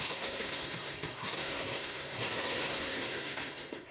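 Pioneer sewing machine running and stitching fabric, picking up speed in three surges before it stops just before the end.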